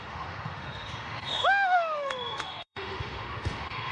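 Volleyball gym sounds: a long falling shout from a player or spectator, an abrupt cut about three seconds in, then a sharp ball-contact thud.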